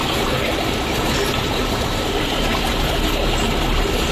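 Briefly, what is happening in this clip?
Water trickling steadily, with a few faint ticks.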